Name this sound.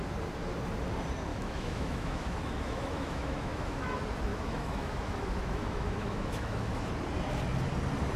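road traffic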